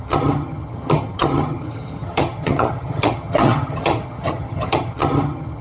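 Chevrolet Vega's hood release mechanism being worked over and over to test a newly fitted release cable. It gives about a dozen sharp clicks at uneven spacing, several followed by a brief low ring from the springing latch parts.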